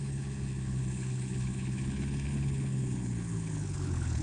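Cessna 170B light aircraft's piston engine and propeller running steadily as it comes in low to land on a grass strip, the pitch falling near the end.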